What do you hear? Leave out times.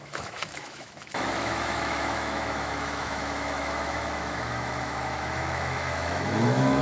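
A few knocks.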